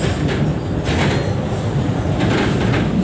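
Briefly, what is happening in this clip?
LRT-1 3rd-generation light rail train running, heard from inside its front cabin: a steady low rumble with a few sharp clacks at irregular moments.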